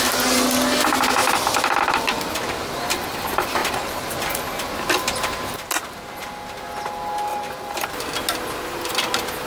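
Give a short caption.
Scissors snipping a paper template, with scattered clicks and knocks of handling.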